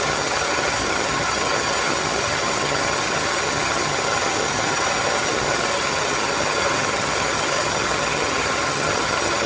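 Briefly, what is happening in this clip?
16mm film projector running: a steady mechanical hum and whir with a constant hiss, unchanging throughout.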